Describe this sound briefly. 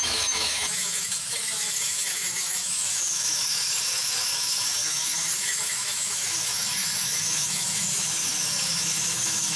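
Small angle grinder with a carbide shaping disc grinding down a wooden surface, its high whine dipping and rising in pitch as the disc bites into the wood.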